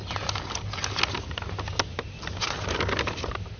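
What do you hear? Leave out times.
Paper pages of an instruction booklet rustling and crinkling as they are turned and handled, in many short crackly strokes, over a steady low hum.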